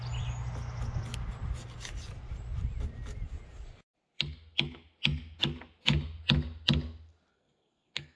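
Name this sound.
wood chopping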